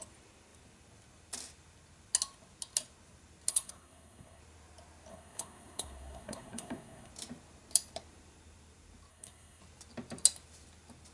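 Small metal parts clicking and tapping at irregular intervals, about a dozen sharp clicks, as carbon brushes and their coil springs are worked into the brush holders of a Harley 12-volt generator's brush plate, where the springs are a tight fit. A faint low hum runs underneath.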